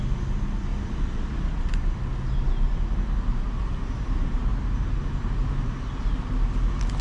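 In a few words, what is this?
plastic wrapper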